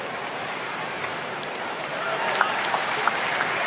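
Ballpark crowd applauding an out, a steady haze of clapping and crowd noise that swells slightly past the halfway point.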